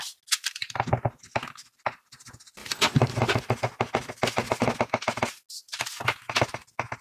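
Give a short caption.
A clothes iron is rubbed and pressed back and forth over paper on a small circuit board on a tabletop, with paper handling in between. It comes in irregular bursts of scraping, rustling and light knocks.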